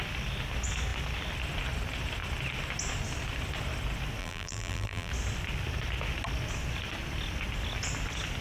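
Whitetail deer moving and browsing in forest leaf litter: scattered light crackles and ticks, with one sharp snap about six and a half seconds in. Under them runs a steady low rumble, and a short high chirp comes back every second or two.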